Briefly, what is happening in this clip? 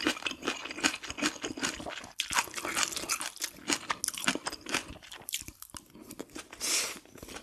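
A person chewing and biting food close to the microphone: a long run of quick crunching clicks.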